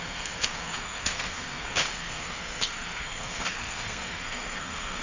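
Forest insects giving a steady, high, two-pitched drone, with irregular sharp clicks and snaps about one or two a second from plant stems and leaves being worked by hand close by.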